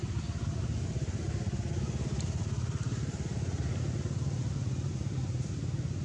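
A small engine idling steadily nearby: a constant low rumble.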